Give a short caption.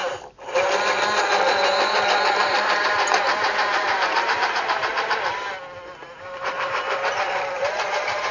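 Electric drive motors and gearing of an RC Dickie Snow King snow-groomer model whining as it drives on its tracks. The motors stop and start several times, and the pitch rises and falls as the speed changes.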